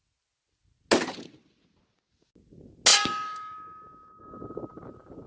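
A single rifle shot, then about two seconds later a bullet striking a metal target with a clang that rings on in a clear tone for about three seconds.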